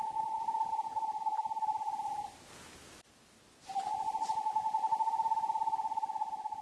A screech owl I recorded in my backyard, late at night. Very low ambient sounds. Beautiful creature.
bird, birds, field-recording, nature, night, owl, screach, screech, screech-owl, summer